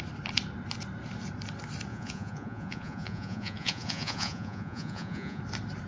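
A small zip-top plastic bag of dice being handled: scattered light crinkles and clicks of the plastic and the dice shifting inside it.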